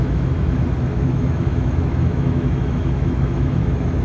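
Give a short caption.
Steady engine rumble heard inside an airliner's cabin as the plane taxis on the ground, with a faint high whine held over it.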